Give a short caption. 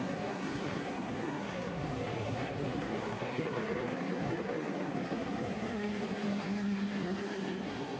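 Japanese railway level-crossing warning bell ringing steadily while an electric train passes, its wheels clattering over the rail joints.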